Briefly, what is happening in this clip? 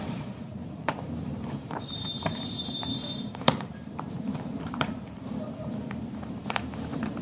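Small plastic Kinder Joy toy parts being handled and pressed together, giving scattered sharp clicks and snaps over a steady low hum.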